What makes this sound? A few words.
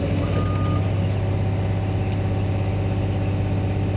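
excavator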